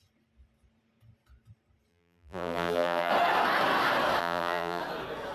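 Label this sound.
laughter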